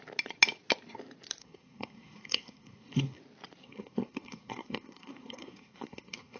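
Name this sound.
chewing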